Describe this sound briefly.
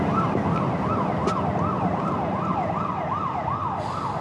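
Emergency-vehicle siren in a fast yelp.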